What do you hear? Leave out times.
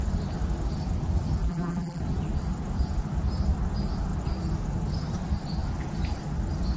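Crickets chirping.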